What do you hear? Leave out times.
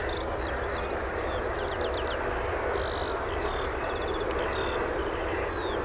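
Helicopter flying past: a steady rumble and hiss.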